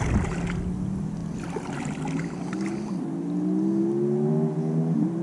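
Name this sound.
motor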